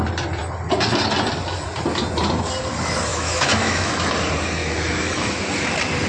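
Komatsu PC210 hydraulic excavator's diesel engine running steadily as the machine digs, getting louder about half a second in, with scattered short knocks.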